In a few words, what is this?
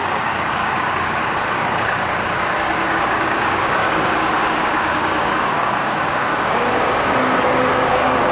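bus engine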